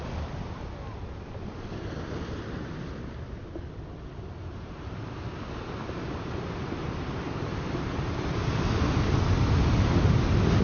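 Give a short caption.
Waves crashing on a rocky beach.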